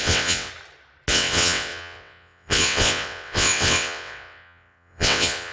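Rossi RS22 semi-automatic .22LR rifle firing a string of shots with CCI Standard 40-grain standard-velocity rounds, some in quick pairs and threes and others a second or more apart, each shot with a short echo dying away. The blowback action cycles every round without a failure.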